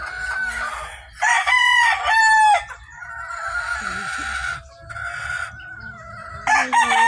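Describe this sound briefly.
Roosters crowing again and again.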